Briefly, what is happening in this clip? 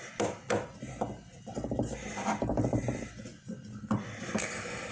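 A screwdriver and a small plastic plug handled on a wooden workbench: scattered clicks and knocks as they are picked up and set down.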